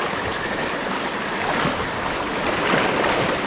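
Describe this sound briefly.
Sea water washing and foaming over the rocks at the foot of a shore ledge, a steady rushing wash.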